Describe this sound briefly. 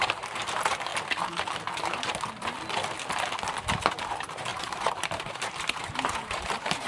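Hooves of a string of loaded pack mules clip-clopping steadily on a rocky, dusty trail, many hoofbeats overlapping.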